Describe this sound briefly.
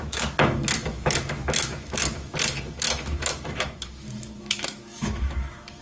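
Ratcheting screwdriver clicking in quick, irregular runs as a screw is backed out of the washer's drain pump mount.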